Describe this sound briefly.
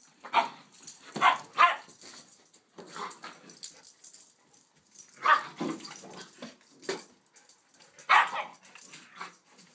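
Dogs barking and yipping in play: a young Rhodesian Ridgeback and a Shepherd–Rottweiler puppy.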